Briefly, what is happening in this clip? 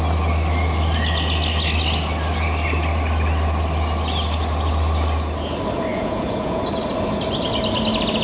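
Several songbirds singing.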